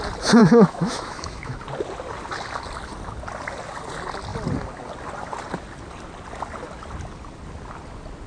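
A short shout from a man's voice about half a second in, then faint sloshing and splashing of water as a person wades through shallow lake water, growing fainter toward the end.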